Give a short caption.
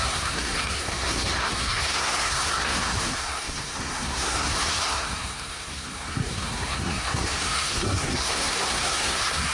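Wind buffeting the microphone of a camera carried by a moving skier.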